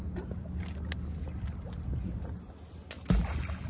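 A magnet-fishing magnet on a rope smacks into the water with a sharp splash about three seconds in, followed by a brief hiss of falling spray. A steady low hum runs underneath.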